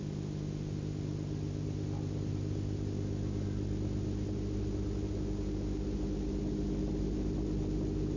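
Steady low electrical hum of several layered tones, growing slowly louder, with nothing else heard over it.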